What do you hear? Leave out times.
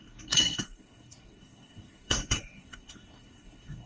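Chopsticks clinking against a plate.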